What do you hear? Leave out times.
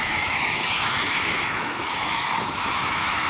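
Eurofighter Typhoon's twin EJ200 jet engines running as the fighter taxis: a steady high-pitched whine over a continuous rushing noise.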